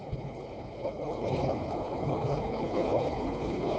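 Steady rushing noise with a low hum, growing slowly louder, with no clear speech in it.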